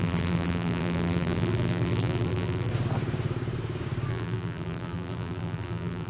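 An engine idling steadily, a low, fast-pulsing hum that eases slightly in the second half.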